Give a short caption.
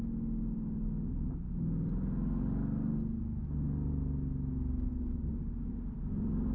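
Straight-piped V8 exhaust of an SRT Jeep Grand Cherokee heard from inside the cabin while driving, the engine note rising and dropping several times as it accelerates through the gears.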